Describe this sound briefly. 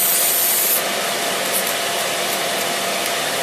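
Small screws being driven into a tablet's internal frame with a precision screwdriver.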